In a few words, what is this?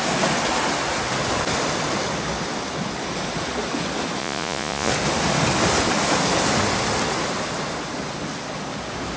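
ocean waves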